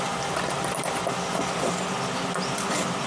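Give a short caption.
Hands working a small crossover board and wire cutters on a wooden bench.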